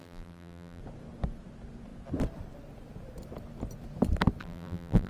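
Several sharp knocks and clicks over a steady low hum, with light high ticks scattered between them, a quick cluster of knocks a little past the middle.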